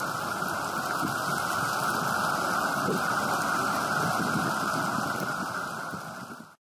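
Steady roar of Atlantic storm surf and wind, with a few louder low surges, fading out and stopping just before the end.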